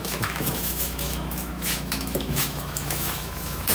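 Handling a large cardboard carton bound with plastic strapping bands: scattered light clicks and rustles, with one sharp click a little past three and a half seconds in.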